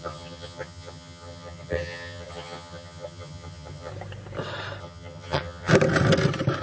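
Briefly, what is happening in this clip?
A steady low mechanical hum.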